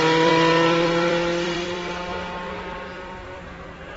Jacksons Ln, Scarborough, UK - olivers mount road racing ... 2021 ...
bob smith spring cup ... classic superbikes qualifying ... dpa 4060s to MixPre3 ...